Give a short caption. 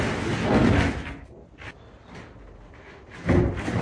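A cut sheet of OSB board sliding and scraping as it is pushed into place.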